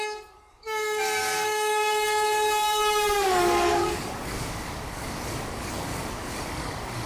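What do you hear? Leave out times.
Vande Bharat Express train sounding its horn. A long steady blast with a brief break grows louder.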